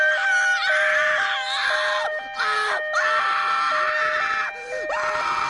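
A person screaming in panic: several long, drawn-out screams with short breaks. Under them a hi-lo siren switches between two notes about twice a second.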